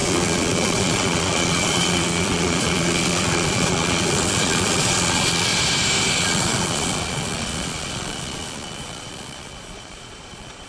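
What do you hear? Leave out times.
Four CFM F108 turbofans of a Boeing KC-135T Stratotanker at takeoff power on the runway roll: loud, steady jet noise with a whining fan tone.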